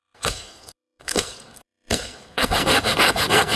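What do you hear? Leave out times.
Dry sticks cracking and snapping one after another as firewood is broken by hand and underfoot.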